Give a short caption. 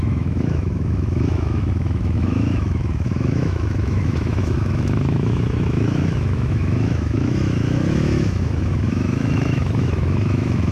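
Dirt bike engine running while ridden off-road, its pitch rising and falling constantly as the throttle opens and closes.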